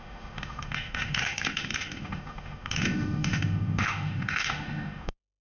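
Plastic sachet of kurma curry powder crinkling in quick, irregular crackles as it is squeezed and shaken out over a wok. A low steady hum joins about three seconds in, and the sound cuts off suddenly near the end.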